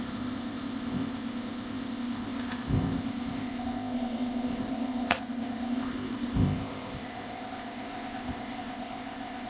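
Steady electric hum of a running machine, with a strong low drone and fainter higher tones. A single sharp click comes about four and a half seconds in, with a few soft knocks around it.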